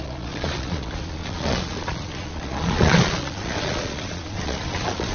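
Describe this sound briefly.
Foil bubble-insulation cover, taped with gaffer tape, rustling as it is handled and pulled off an inflatable hot tub.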